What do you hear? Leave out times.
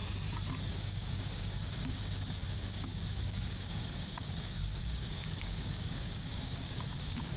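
Steady high-pitched drone of insects, held unbroken, over a low rumble, with a few faint clicks scattered through it.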